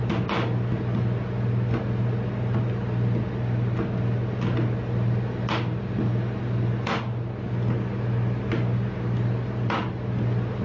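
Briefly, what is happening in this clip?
Two steel spatulas chopping a Cadbury Dairy Milk chocolate bar on a stainless-steel rolled-ice-cream cold plate.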